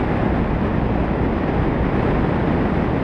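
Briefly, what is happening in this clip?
Steady road and wind noise of a moving vehicle, even in level, with no distinct engine note standing out.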